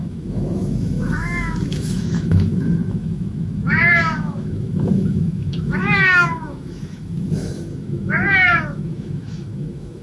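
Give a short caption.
A cat meowing repeatedly, heard through a closed window.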